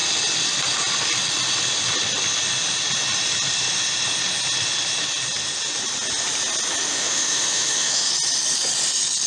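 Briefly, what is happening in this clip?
Model train running on its track with a continuous high-pitched squealing whine.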